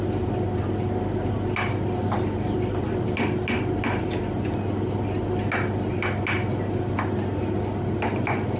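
Utensil clinking and knocking against a glass baking dish while tomato sauce is spread in it, about a dozen short sharp strikes in small clusters, over a steady low hum.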